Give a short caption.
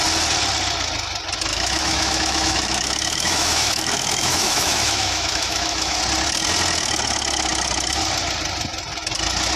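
Russian-built farm tractor's diesel engine running steadily under load while its front blade pushes a tree stump and roots out of sandy ground.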